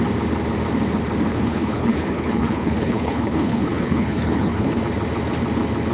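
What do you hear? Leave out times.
Cummins ISC diesel engine of a 1999 NovaBus RTS transit bus running steadily, heard from inside the bus cabin.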